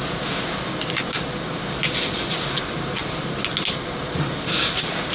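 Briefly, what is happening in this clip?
Light clicks and taps of small paper die-cut pieces being picked up and set down on a cutting mat.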